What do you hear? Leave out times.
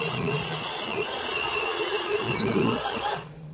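Chainsaw running at full throttle in the felling cut through a small dead tree's trunk, with a steady high whine.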